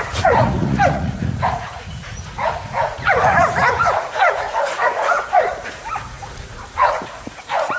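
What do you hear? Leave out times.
Australian Shepherds barking and yipping again and again in short, high calls while playing with a ball.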